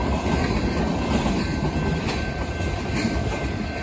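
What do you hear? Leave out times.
Freight cars of a fast-moving manifest train rolling past: a steady rumble of steel wheels on rail, with clicking as the wheels cross rail joints and a thin steady high whine.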